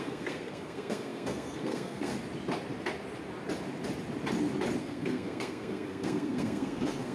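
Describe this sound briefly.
Mumbai suburban EMU local train pulling out along the platform, its electric traction motors whining slowly up in pitch as it gathers speed.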